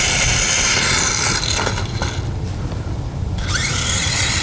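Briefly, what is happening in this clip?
Brushless electric motor of a radio-controlled rock buggy whining as the truck drives over dirt, over a low rumble.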